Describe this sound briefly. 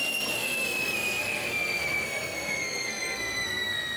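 Table saw running at full speed with a steady high whine.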